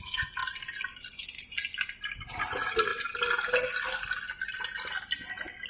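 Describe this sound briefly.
Oxalic acid solution being poured into a glass measuring cylinder.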